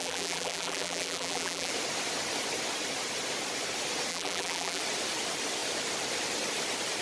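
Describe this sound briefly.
Cyclone floodwater rushing and foaming down a flight of stone steps: a steady, unbroken rush of water.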